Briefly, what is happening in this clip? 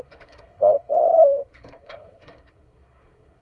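Spotted dove cooing in runs of quick, low coos.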